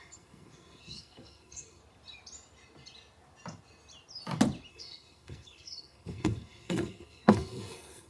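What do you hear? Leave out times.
Songbirds chirping, with a run of loud hollow knocks and thunks as a kayak is set down onto a Jeep's roof rack.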